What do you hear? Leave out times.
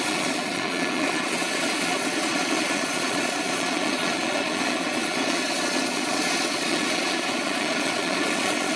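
Gas blowtorch flame running steadily, heating aluminium for brazing with Lumiweld filler rod.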